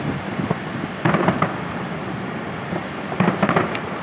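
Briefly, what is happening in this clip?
Display fireworks shells bursting in a finale barrage.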